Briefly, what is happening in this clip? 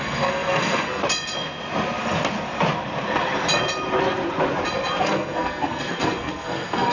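New Orleans Public Service streetcar 832 approaching around a curve and rolling close past, its wheels clicking over rail joints with brief high squeals over a steady rumble.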